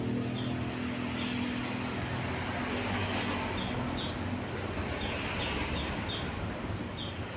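Javan munias giving short, high chirps, about a dozen scattered unevenly, over a steady rush of road traffic. A low engine hum fades out in the first half.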